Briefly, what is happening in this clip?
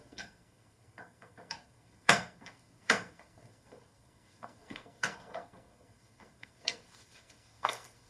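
Irregular clicks, taps and knocks of hands working in a metal breaker panel, handling a double pole breaker and its wires, with a few louder snaps and knocks scattered through.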